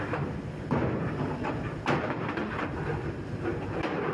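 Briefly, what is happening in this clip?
Steady machinery running on a fish-factory deck, with irregular metal bangs and clatter as frozen fish blocks are knocked out of freezer trays and slid onto a steel conveyor chute. A handful of louder bangs stand out among the smaller knocks.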